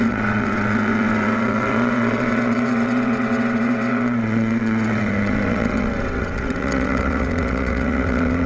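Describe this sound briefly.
Onboard sound of a vintage production racing motorcycle's engine running hard at high revs.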